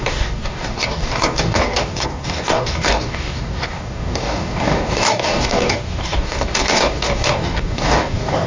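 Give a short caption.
Irregular clicks, knocks and scraping from a sewer inspection camera being worked back and forth in a drain line, over a steady low hum.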